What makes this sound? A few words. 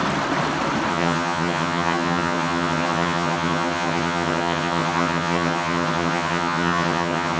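stream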